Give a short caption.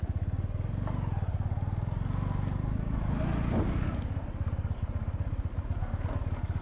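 Small 100 cc Bajaj Boxer motorcycle's single-cylinder four-stroke engine running steadily while riding on a sandy dirt track.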